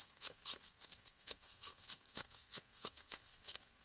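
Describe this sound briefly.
Machete blade striking and splitting thin sticks into kindling.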